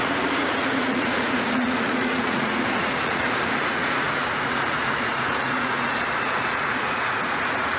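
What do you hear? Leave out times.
Rubber-tyred Montreal metro Azur train running alongside the platform as it pulls in: a loud, steady rolling noise, with a faint whine that slowly falls in pitch as the train brakes.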